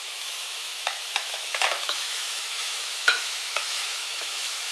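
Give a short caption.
Button mushrooms and freshly added chopped onions sizzling in oil in a nonstick frying pan.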